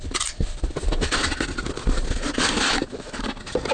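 Utility knife blade cutting through the seal of a small cardboard box, with scraping and tearing, followed by the cardboard lid and flaps rustling and scraping as the box is opened.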